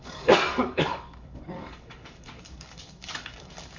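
A person coughs twice in quick succession, then trading cards and foil pack wrappers rustle and click as they are handled.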